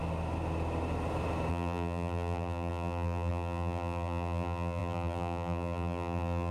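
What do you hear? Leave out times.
A Citabria 7ECA's 118 hp Lycoming O-235 four-cylinder engine and propeller running steadily in level flight, a constant loud drone with a deep, even hum.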